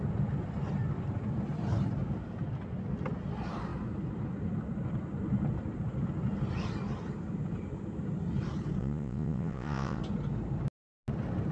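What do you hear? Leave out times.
Inside a moving car's cabin: a steady drone of engine and tyre noise at road speed, with a few brief swells of noise.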